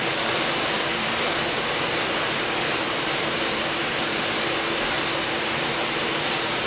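Steady rushing noise of a rolling-road dyno cell, with a Skoda Octavia Mk2 vRS on the rollers coasting down after a power run. A faint high whine falls slowly in pitch.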